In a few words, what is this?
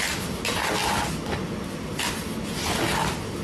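spoon stirring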